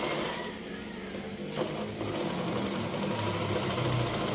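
Janome N3000 sewing machine running, the needle stitching through fabric in a fast, even rhythm; it eases off briefly about a second in, then runs on again.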